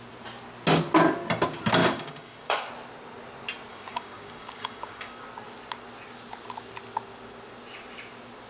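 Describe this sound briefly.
Kitchen utensils and cookware clattering.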